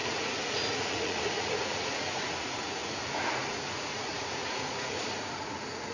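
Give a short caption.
CNC lathe turning a steel camshaft: steady machine running and cutting noise, with a high whine that comes and goes.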